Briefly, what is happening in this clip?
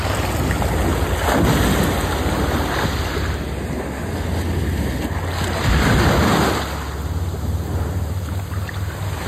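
Small waves lapping and washing on a sandy shoreline, with wind rumbling on the microphone.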